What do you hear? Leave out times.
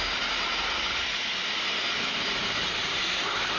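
Bosch Unlimited Serie 6 Pro Animal cordless stick vacuum running with its motorised ProAnimal brush head on carpet, picking up pet hair. A steady motor whine.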